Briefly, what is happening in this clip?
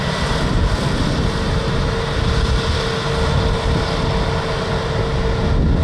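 Kubota DR6130SX combine harvester running as it cuts and threshes rice, giving a steady mid-pitched whine, with gusty wind buffeting the microphone.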